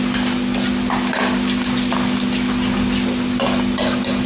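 Metal spoon stirring yogurt and spice powders in a stainless steel bowl: irregular clinks and scrapes of the spoon against the steel, over a steady low hum.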